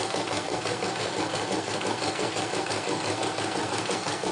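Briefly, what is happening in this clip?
CNY E960 computerized embroidery machine stitching out a design: the needle stitches rapidly in an even rhythm while the hoop carriage shifts the fabric.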